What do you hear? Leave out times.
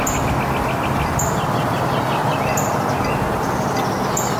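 Outdoor ambience of small birds.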